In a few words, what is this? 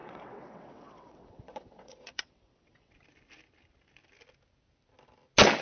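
rifle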